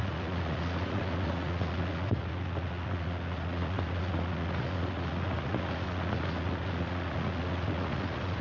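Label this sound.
soundtrack hiss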